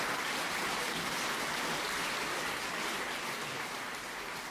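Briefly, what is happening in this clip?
Audience applauding steadily.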